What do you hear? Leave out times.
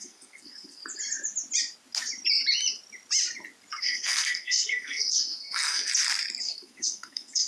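Small birds chirping.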